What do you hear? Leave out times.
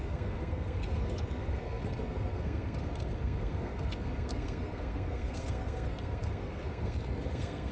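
A steady low rumble with faint scattered clicks and rustles over it.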